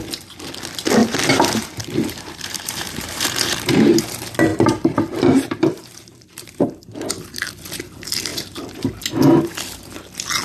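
Disposable plastic gloves crinkling as they handle a fried chicken drumstick, mixed with crunching bites and chewing of the crispy chicken. The sounds come as irregular short rustles and crunches.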